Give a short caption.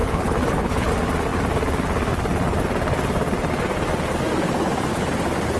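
MH-60 Seahawk helicopter running close by, a steady dense rotor and engine noise.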